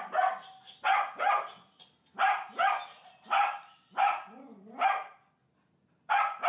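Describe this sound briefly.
Small spaniel barking repeatedly in quick clusters of two to four sharp barks, with short pauses between clusters.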